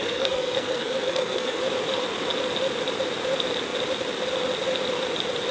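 Steady, muffled motor hum with a faint high whine over it and a few light ticks.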